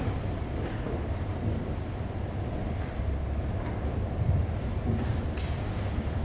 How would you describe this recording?
Library study room noise, people walking, handling books, consuming knowledge. Recorded with Zoom H2n. 2CH, deadcat, handheld.